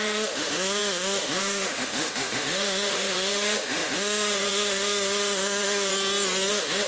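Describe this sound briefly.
Small petrol engine of lawn equipment running, its pitch rising and falling with the throttle.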